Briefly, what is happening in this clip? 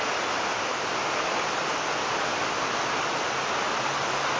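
A storm-swollen river in flood, its fast water rushing past trees and shrubs with a steady, even rushing noise.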